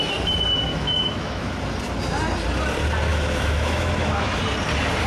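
Truck reversing alarm beeping at a steady pace, about two high beeps a second, stopping about a second in. A low engine rumble runs on under the street noise.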